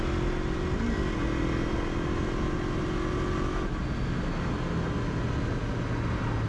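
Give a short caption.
Honda CBF500's 499 cc parallel-twin engine running under way, its note rising and falling gently with speed.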